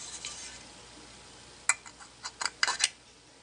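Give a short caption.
Small brass model steam engine parts and hand tools being handled on a workbench: soft handling with light metal clinks.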